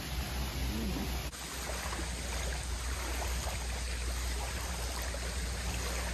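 Wind rumbling on the microphone, with small lake waves lapping faintly at a sandy shore.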